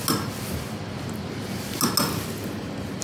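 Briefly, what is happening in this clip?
Sharp, scattered metal clicks and taps, about a dozen, from fish-bone tweezers and a steel tray as the larger bones are pulled from a butterflied sardine.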